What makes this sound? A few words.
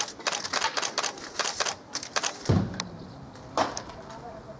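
dough discs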